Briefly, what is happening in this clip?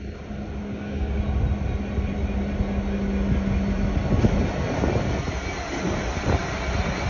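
GB Railfreight Class 66 diesel locomotive, its EMD two-stroke V12 engine running with a steady low note as it approaches and passes close beneath.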